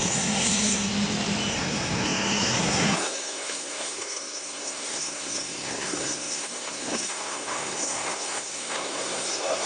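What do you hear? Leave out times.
Torque wrench ratcheting as bolts on a power hammer's bearing cover are tightened, over workshop noise.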